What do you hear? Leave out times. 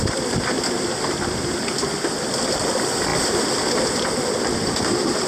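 Gale-force wind and rain in a squall over a sailboat at sea.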